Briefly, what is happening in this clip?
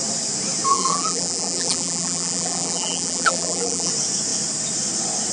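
Outdoor ambience: a steady high hiss.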